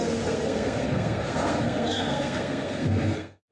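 Indistinct voices and room noise, cut off abruptly into dead silence shortly before the end by an edit.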